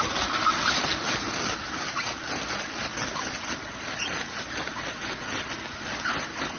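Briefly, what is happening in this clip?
TJ400 air cushion machine running, inflating and heat-sealing bubble film as it feeds it out: a steady, even whir with a fine, rapid crackle.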